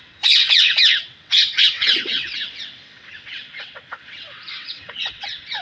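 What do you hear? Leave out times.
A flock of rose-ringed parakeets calling.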